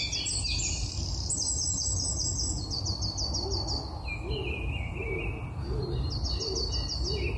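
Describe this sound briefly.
Wild birds calling and singing all through, a dense mix of chirps and fast trills.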